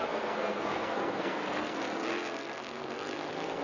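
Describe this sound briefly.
Engines of several race cars running in a pack through a hairpin, their pitch repeatedly dropping as they brake and rising as they accelerate out, one car overlapping the next with no let-up.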